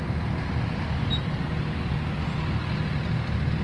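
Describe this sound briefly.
Airbus A320's twin IAE V2500 turbofans at taxi idle as the airliner taxis onto the runway to line up: a steady low rumble with a thin, even whine above it.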